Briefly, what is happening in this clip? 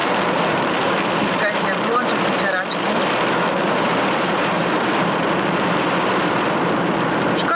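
Heavy cloudburst rain falling on the roof and windows of a car, heard from inside the cabin.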